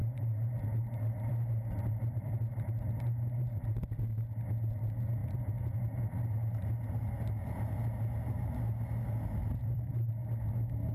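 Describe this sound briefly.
Loud, steady low rumble of wind and road vibration picked up by a handlebar-mounted GoPro Hero 2 on a moving bicycle.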